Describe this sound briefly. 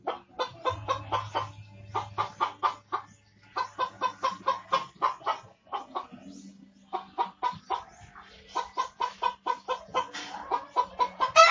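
Bird calls.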